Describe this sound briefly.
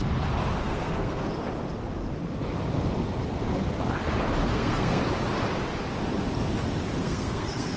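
Sea waves breaking and washing up a coarse-sand beach, a steady rushing noise with a heavy low rumble of wind on the microphone.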